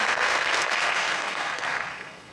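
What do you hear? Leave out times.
Audience applauding and cheering.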